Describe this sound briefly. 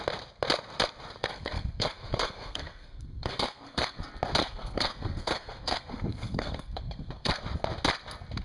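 Rapid handgun fire during a timed practical-shooting stage.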